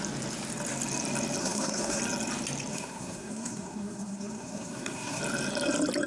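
Water tap running steadily into a washbasin; the tap keeps running and won't shut off.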